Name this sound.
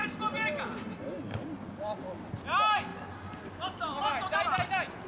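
football kick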